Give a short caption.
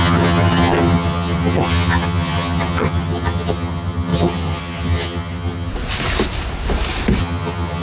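Things being rummaged through and moved about on a low shelf in a small room: a scattering of light knocks and clicks at uneven intervals over a faint low background.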